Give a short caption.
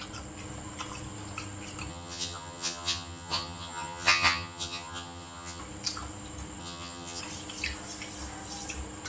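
Eating sounds: chopsticks clicking against ceramic bowls and plates, with chewing. The sharp clicks come scattered through, a few louder, over a steady low hum.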